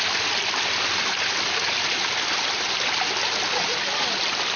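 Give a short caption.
Water running steadily in a small stream: a constant rushing hiss that doesn't let up.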